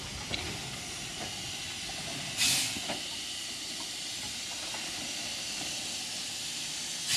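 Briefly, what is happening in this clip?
Steam hissing steadily from a narrow-gauge steam tank locomotive.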